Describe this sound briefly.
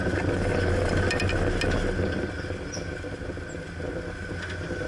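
Car engine and road noise heard from inside the moving car.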